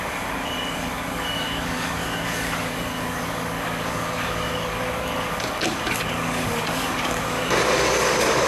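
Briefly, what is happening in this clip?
Heavy diesel construction machinery running at a distance.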